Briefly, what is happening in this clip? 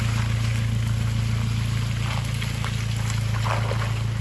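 Toyota Hilux pickup engine running steadily at low revs, a constant low drone, as the truck crawls over a steep, muddy, rocky off-road trail.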